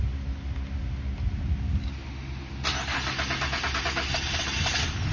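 A Mazda CX-9's V6 being started after an engine swap. About two and a half seconds in, the starter cranks with rapid, even pulses, and near the end the engine catches and settles into steady running.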